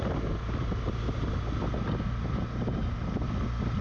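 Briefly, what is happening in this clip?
BMW R 1200 GS boxer-twin engine running steadily while the motorcycle is under way, with wind buffeting the microphone.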